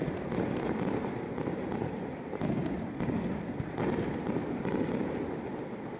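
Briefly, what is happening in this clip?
Fireworks display: a dense string of aerial shell bursts and bangs.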